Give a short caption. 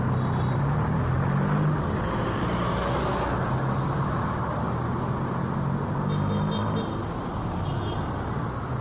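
Steady road traffic.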